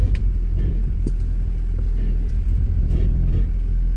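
Jeep Wrangler Rubicon's engine running low and steady as the vehicle crawls slowly over rocks, heard from inside the cab, with a few short clicks and knocks.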